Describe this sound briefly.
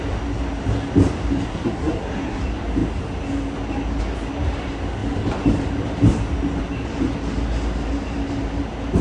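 R46 subway car running at speed, heard from inside the car: a steady low rumble with a steady hum, broken by a few sharp clacks from the wheels on the track.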